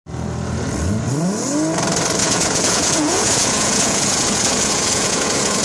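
A 2JZ-engined Volvo 940 drag car doing a burnout. The engine revs climb sharply about half a second in, then the spinning rear tyres keep up a steady, loud screech over the high-revving engine.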